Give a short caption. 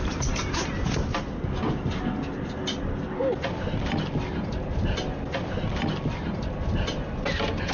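Irregular sharp clicks and knocks of a walleye being netted and handled with fishing gear aboard a boat, over a low wind rumble on the microphone.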